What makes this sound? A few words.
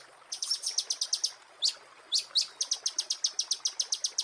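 songbird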